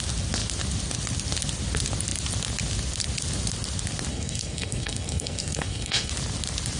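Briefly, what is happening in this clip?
Wood fire crackling: irregular sharp pops and snaps over a faint hiss, with a few louder pops among them. A louder, rumbling fire sound in the first instant cuts off, and after a brief gap the quieter crackling begins.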